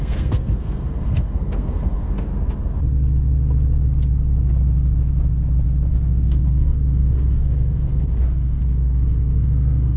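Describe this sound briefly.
Truck engine and tyre noise heard from inside the cab while driving a wet forest road.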